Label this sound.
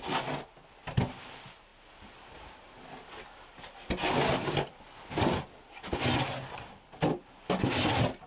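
shovel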